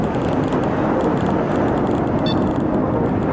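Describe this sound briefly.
A short pitched, fluttering sound.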